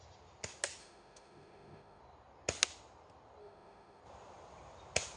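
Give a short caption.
Catapult shots with steel ball bearings at a can on a tree stump.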